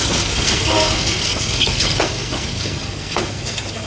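Street noise: a vehicle engine idling as a steady low rumble under scattered voices, with a few sharp knocks, the loudest about three and a half seconds in.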